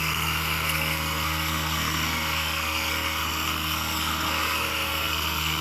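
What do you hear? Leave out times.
Small gasoline engine of a handheld trimmer running steadily at a constant speed while cutting bushes.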